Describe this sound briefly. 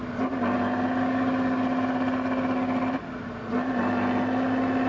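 Diesel engine of a multi-axle off-road trial truck held at high revs under heavy load as it crawls up a steep mud slope.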